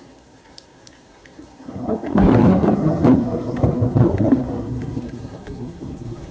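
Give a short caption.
Thunder rolling over steady rain.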